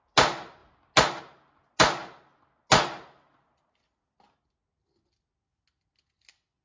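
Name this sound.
pistol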